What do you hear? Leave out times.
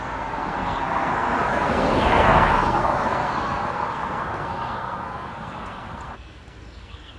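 Road traffic passing beside the creek.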